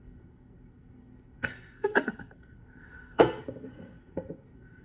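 A woman's short vocal bursts, four in about three seconds, each starting sharply and falling away, with a faint steady room hum beneath.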